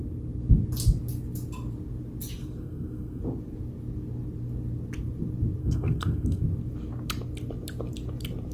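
Small blue parrotlet nibbling cooked corn kernels off a fork, its beak making faint sharp clicks and small crunches. There are two louder clicks about half a second in, and a run of quick clicks in the second half.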